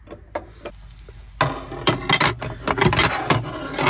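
Ridge Monkey sandwich-toaster pan being handled: a few light clicks, then from about a second and a half in a rapid run of clattering knocks and rattles as the hinged pan is lifted, opened and turned over to tip the toastie out.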